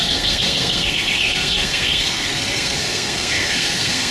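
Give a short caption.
Songbirds singing.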